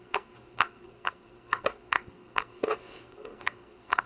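Slime being pressed and folded by fingers, giving about a dozen short, sharp clicking pops at an irregular pace of two to three a second.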